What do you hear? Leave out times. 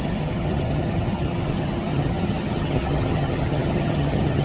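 Diesel truck driving.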